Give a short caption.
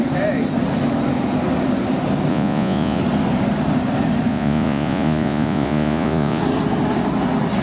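Outlaw super late model stock cars' V8 engines running at racing speed around a short oval, their pitch rising and falling as the cars come by, with voices from the crowd underneath.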